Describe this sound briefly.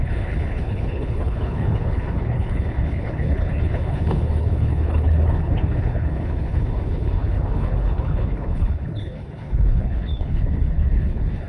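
Steady low rumble of road traffic.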